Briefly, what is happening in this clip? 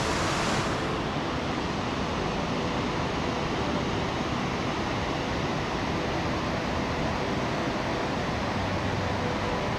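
Steady rushing of a large, fast river running over rapids.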